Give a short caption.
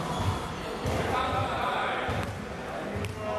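A basketball bouncing and being dribbled on an indoor hardwood court, echoing in a large sports hall, with players' voices calling out over it.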